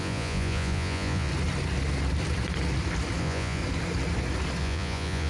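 Steady low rumble and hiss of circulating koi-pond water, with one small click about two and a half seconds in as the plastic cap comes off a dropper bottle.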